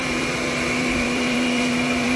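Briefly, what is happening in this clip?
Robot vacuum cleaner running: a steady motor hum with a high whine over the hiss of its suction.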